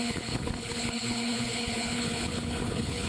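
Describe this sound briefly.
Drone's electric motors and propellers humming steadily, heard from a camera mounted on the drone, with wind rushing over the microphone.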